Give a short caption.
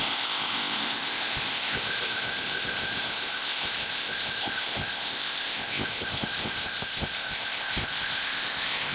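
Corded electric angle grinder with a sanding disc running continuously against a wooden walking stick: a steady high motor whine over the hiss of the disc abrading the wood.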